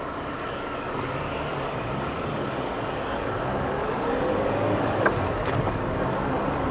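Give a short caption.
Car engine idling at a traffic light.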